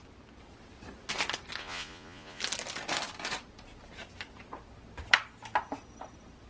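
Crinkling and rustling of plastic bags and honeycomb kraft-paper wrapping as groceries are unpacked by hand, in two runs. Then a few sharp taps as items such as a plastic tomato container are set down on a desk, the loudest about five seconds in.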